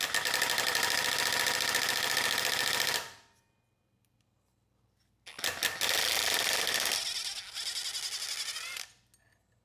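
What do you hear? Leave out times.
Impact wrench hammering rapidly on the generator rotor's through-bolt in two long bursts, spinning the bolt out so the rotor can be pulled off its tapered shaft.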